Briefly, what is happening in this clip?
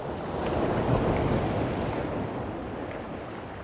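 Small sea waves washing over shoreline rocks, swelling and ebbing in slow surges, with wind on the microphone.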